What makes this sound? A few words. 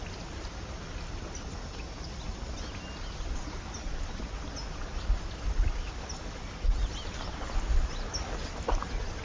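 outdoor ambience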